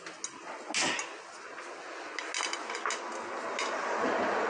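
Metal kitchenware clattering: two sharp knocks of a metal strainer against dishes, then several light clinks and a steady soft hiss from about two and a half seconds in, as fried diced potatoes are handled in the strainer to drain off their oil.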